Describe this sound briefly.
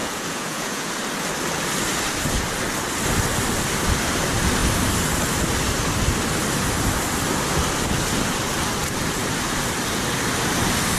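Whitewater rapids rushing and splashing around a kayak, close to the microphone.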